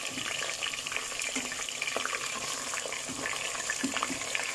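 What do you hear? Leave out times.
Raw mutton pieces sizzling in hot oil with fried onions in a pressure cooker pot as they go in to be browned, a steady hiss with crackles.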